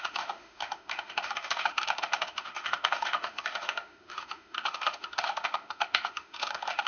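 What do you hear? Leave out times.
Fast touch-typing on a Dactyl Manuform split keyboard with silicone-lubed Gateron Brown tactile switches in a wood-filament case.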